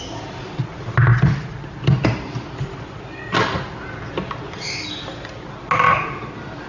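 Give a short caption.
Five or six separate knocks and clunks as the blender's stainless steel jar is lifted off its motor base and handled on the counter, with a spatula knocking against the jar. The blender itself is not running.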